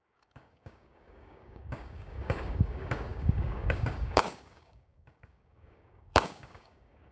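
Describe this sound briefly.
Three single pistol shots, each a sharp crack with a short tail.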